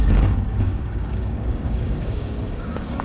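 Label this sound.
bicycle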